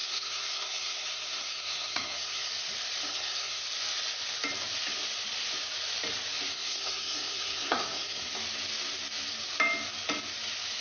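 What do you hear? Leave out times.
Onions and freshly added chopped tomatoes sizzling in hot oil in a frying pan, stirred with a wooden spatula that scrapes and knocks against the pan now and then.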